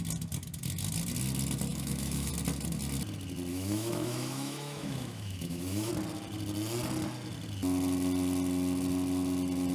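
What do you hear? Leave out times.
Porsche 924 Carrera race car's turbocharged four-cylinder engine idling.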